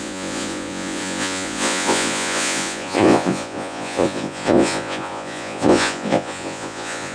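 A steady low hum for about three seconds, then a series of knocks and bumps: three loud ones roughly a second apart, with softer taps in between.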